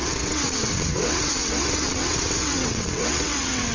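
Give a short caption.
Yamaha XJR1300's air-cooled inline-four engine through an aftermarket Delkevic exhaust silencer, free-revved while the bike stands still.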